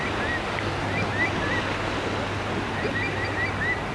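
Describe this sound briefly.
Wind and sea surf noise over an open coast.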